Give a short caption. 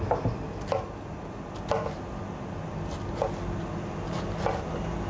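Kitchen knife chopping vegetables on a plastic cutting board.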